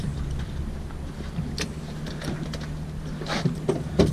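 A few sharp knocks and slaps of a freshly landed fluke flopping on a fiberglass boat deck, the loudest pair near the end, over a steady low hum.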